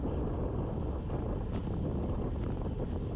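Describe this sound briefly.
Wind rushing over the microphone on a road-bike descent, a steady low rumble with a few faint clicks scattered through it.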